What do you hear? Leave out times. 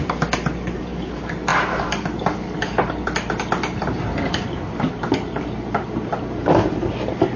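A spoon clinking and scraping against a small glass bowl as brown gravy mix is stirred, in quick light taps.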